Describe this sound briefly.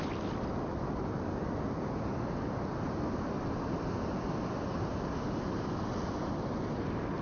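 Pacific Ocean surf washing steadily onto the beach, a constant rush, with wind on the microphone.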